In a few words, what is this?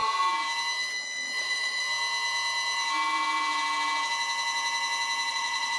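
VFD motor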